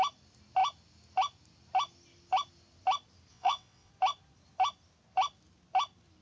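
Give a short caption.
White-breasted waterhen calling.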